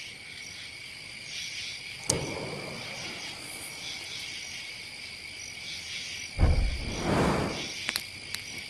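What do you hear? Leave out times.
Insects chirping steadily in a rapid pulsing drone, with a few dull thumps.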